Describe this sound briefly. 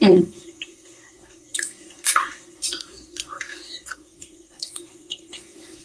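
Close-up eating sounds of pani puri: crisp semolina shells crackling and wet chewing in a string of small clicks.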